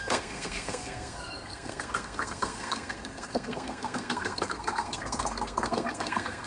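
Used engine oil trickling from an oil suction pump's canister through a funnel into a disposal container, with scattered faint clicks of the plastic canister and funnel being handled.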